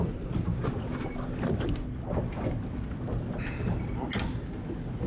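Small boat's engine idling with a steady low hum, with a few short knocks and clicks of handling about one and a half seconds in and again near the end.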